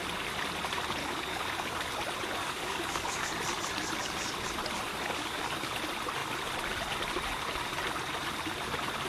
Soundscapes > Nature
River/Creek Water Ambience
Sorry for the handling noises at the start and end of the clip! This clip was recorded with a Zoom H1N microphone. There are a few different bird calls through the clip, but of course the focus is the creek. This is specifically the sound of a tiny little waterfall, but hopefully it has many diverse water-based uses.
Creek, Bubbling, Birds, Water, Stream, Brook, River